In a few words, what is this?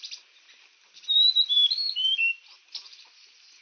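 bird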